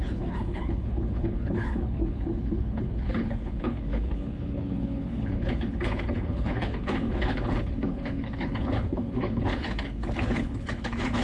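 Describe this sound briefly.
Hidromek excavator's diesel engine running under load, heard from inside the cab, with the hydraulics working as the boom and bucket move.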